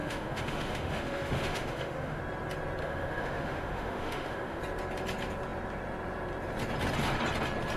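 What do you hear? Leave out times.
Inside a Scania Citywide natural-gas (CNG) city bus under way: the engine and drivetrain hum in steady tones that slowly rise and fall with speed, over road and tyre noise. A few knocks and rattles come through.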